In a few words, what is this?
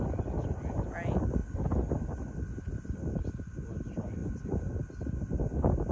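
wind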